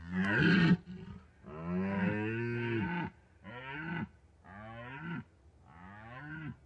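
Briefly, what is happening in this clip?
Red deer stag roaring in the rut.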